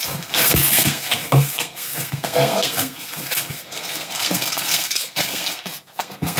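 Cardboard shipping box being pulled and torn open by hand: scattered knocks and thumps of the cardboard, the loudest about half a second in, with a louder burst of rustling near the end.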